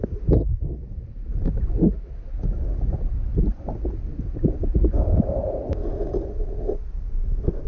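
Muffled underwater sound of a free-diver spearfishing in a river: a heavy low rumble from the camera housing moving through the water, with irregular bubbling clicks and knocks.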